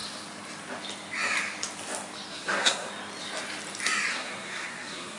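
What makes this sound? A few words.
crow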